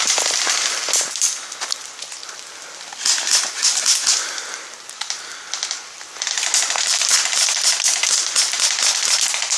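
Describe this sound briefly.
Airsoft guns firing with sharp, snapping clicks.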